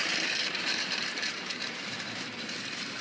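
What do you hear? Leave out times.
Battery-powered Trackmaster Revolution Gordon toy engine running along plastic track, a rattling whir of its motor and gears.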